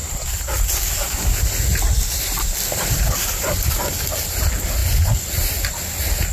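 A bird dog panting and sniffing as she hunts through tall grass on a check cord, with irregular soft footsteps swishing through the grass.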